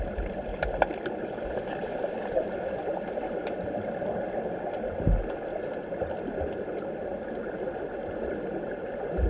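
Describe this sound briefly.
Underwater sound in a swimming pool during an underwater hockey game, picked up by a submerged camera.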